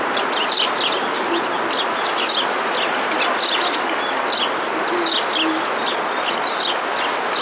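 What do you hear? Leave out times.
Small birds chirping, many short high calls repeating throughout over a steady hum of background noise.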